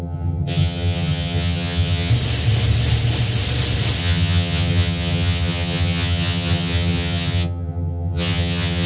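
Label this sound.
airbrush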